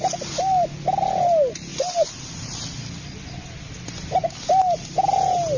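Spotted dove cooing: two phrases of short arched coos with one longer drawn-out coo in the middle, one near the start and another about three and a half seconds in.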